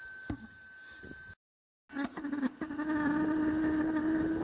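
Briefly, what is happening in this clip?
Pulse jet engine running with a loud, steady low buzzing drone.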